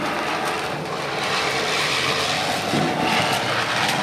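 Ground-spinner firework (chakri) whirling on the floor with a steady hiss of burning spark powder.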